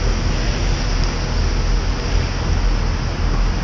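Steady rush of wind over the microphone of a camera on a moving bicycle, with a constant low rumble and the hiss of riding along a wet city road in traffic.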